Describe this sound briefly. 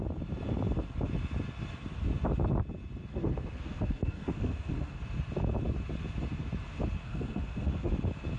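Strong wind buffeting the phone microphone in gusts, a loud rumbling noise that swells and drops throughout, with a faint steady whine above it.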